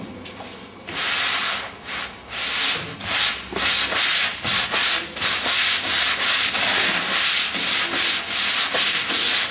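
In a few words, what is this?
applicator pad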